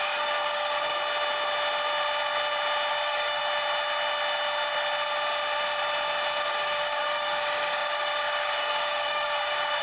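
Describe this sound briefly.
Drill press running steadily with a constant whine as a large bit bores a hole into a pallet-wood block.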